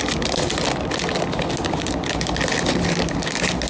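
Crinkly silver heart-print wrapping sheet crinkling as hands handle and feel the wrapped gift, with many small irregular crackles and no steady rhythm.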